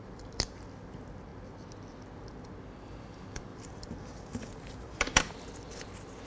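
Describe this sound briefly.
Small scissors snipping into a paper acrylic nail form to cut it deeper so it fits the nail's C-curve, with the form rustling as it is handled.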